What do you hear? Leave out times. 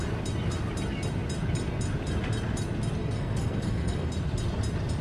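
Double-stack intermodal container train rolling steadily past a grade crossing, its steel wheels clattering over the rails, with the crossing bell ringing in a fast, even repeat.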